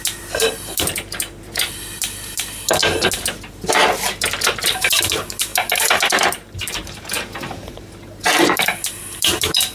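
Bursts of rapid clicking and metallic clatter as a frying pan is set on a gas stove's grate and the burner is lit with its clicking igniter. The clicks are thickest a few seconds in, with a second short burst near the end.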